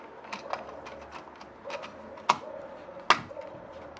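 Small scattered clicks and light knocks as a plastic clock movement is handled and pressed into a chiselled recess in a wooden board, with two sharper clicks a little past the middle.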